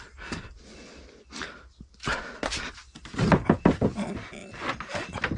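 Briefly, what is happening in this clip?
Irregular knocks, thuds and scrapes of hands-on fitting work in a cramped space.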